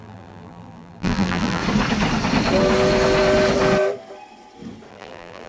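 Steam locomotive releasing steam with a loud hiss that starts suddenly about a second in. Partway through, its whistle sounds a steady chord of several notes for about a second, and both hiss and whistle cut off together about four seconds in.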